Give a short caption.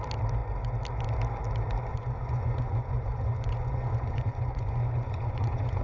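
Steady riding noise of a bicycle on wet pavement, picked up by a handlebar-mounted GoPro Hero 4: a deep, even rumble with many small ticks and rattles from bumps in the path.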